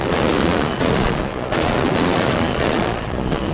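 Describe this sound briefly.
A homemade firecracker mat detonating: a dense, continuous barrage of firecracker bangs and crackle.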